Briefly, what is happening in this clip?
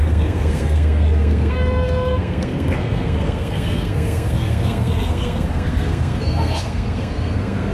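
Backyard chickens clucking and calling over a steady low rumble.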